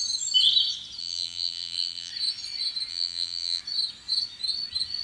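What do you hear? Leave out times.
Crickets chirping in a steady, evenly repeating rhythm, with birds singing over them.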